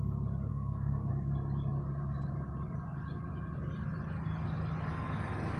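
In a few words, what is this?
vehicle engine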